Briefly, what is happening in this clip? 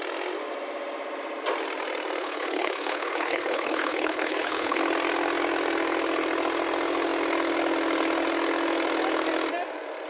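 Mahindra Yuvo tractor's diesel engine pulling a loaded farm trailer across a soft field.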